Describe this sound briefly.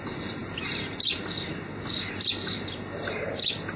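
Small garden birds calling.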